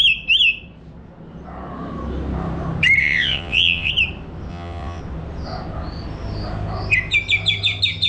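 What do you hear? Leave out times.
Orange-headed thrush singing.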